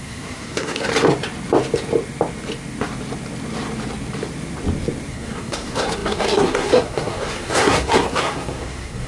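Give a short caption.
A camouflage fabric bag being handled on a wooden table: cloth rustling with light knocks and clicks, in several short bursts.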